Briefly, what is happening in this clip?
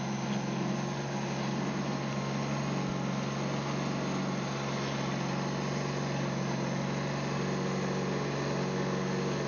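Small ride-on tandem asphalt roller with its engine running steadily as the steel drum rolls over fresh asphalt.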